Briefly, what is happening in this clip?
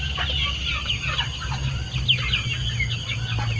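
Young village chickens and turkey poults peeping and clucking as they feed: many short, high chirps come one after another, with a steady high whine in the background at times.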